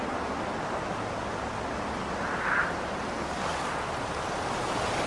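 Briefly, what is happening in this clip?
Ambient sound-design soundtrack.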